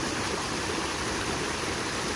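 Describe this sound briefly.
Steady rush of a flowing stream, an even hiss of running water.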